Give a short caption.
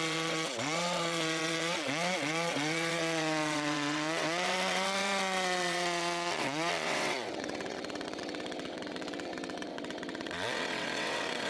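Two-stroke Echo chainsaw revved repeatedly.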